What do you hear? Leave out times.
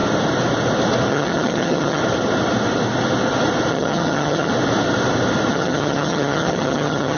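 Steady cabin noise of a Chevrolet Cavalier being driven on a snow-covered road: engine running and tyre noise, even throughout.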